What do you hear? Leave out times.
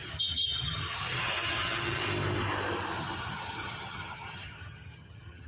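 Street traffic.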